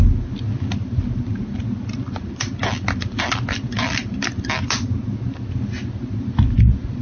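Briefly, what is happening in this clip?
Irregular sharp clicks and snaps as rubber bands are stretched around a smartphone and slap against its glass and frame, holding a newly fitted replacement screen in place, with handling knocks of the phone on the mat. A faint low hum runs underneath.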